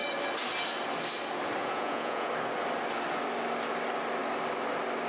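Lead cathode casting machine running: steady industrial machinery noise with a constant hum, a brief high squeal just after the start, and short noisy bursts about half a second in and again near the end.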